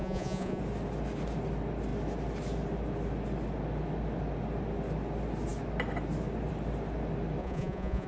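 Light kitchen handling sounds over a steady low hum: a flat metal spatula and gloved hands working dough on a counter, with faint scrapes and one small metallic clink about five and a half seconds in.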